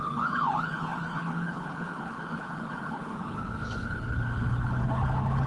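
A siren wailing, its pitch sweeping quickly up and down at first, then rising slowly and holding steady.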